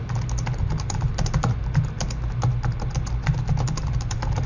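Typing on a computer keyboard: an irregular run of key clicks, several a second, over a steady low hum.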